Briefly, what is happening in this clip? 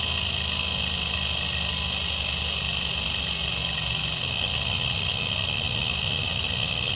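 IBM Travelstar DHAA-2405 2.5-inch hard drive seeking continuously under a seek-test program, a dense steady chatter.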